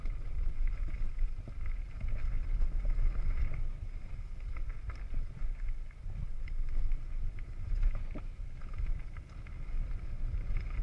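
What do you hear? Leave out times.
Downhill mountain bike descending a dirt trail: wind buffeting the rider's camera microphone as a heavy, uneven rumble, mixed with tyre noise on the dirt.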